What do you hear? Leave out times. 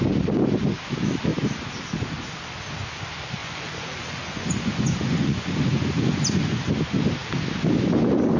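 Gusting wind buffeting the microphone.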